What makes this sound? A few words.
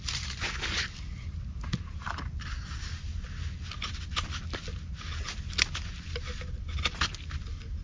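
hand saw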